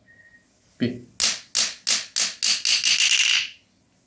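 Small red ball dropped onto a hard marble tabletop, bouncing about eight times with the bounces coming faster and faster until they blur into a short rattle as it settles.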